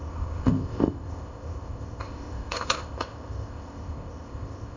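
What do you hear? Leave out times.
Scattered small clicks and rustles of hands working hookup wires and connectors at a battery terminal, over a steady high-pitched cricket trill and a low hum.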